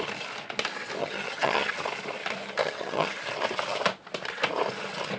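Power cord being pulled out of the cord-rewind reel of a 2002 Numatic Henry HVR200 vacuum cleaner: a continuous scraping of the flex sliding out, with scattered clicks and rattles, easing off near the end.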